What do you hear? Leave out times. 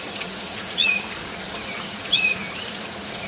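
Birds chirping throughout.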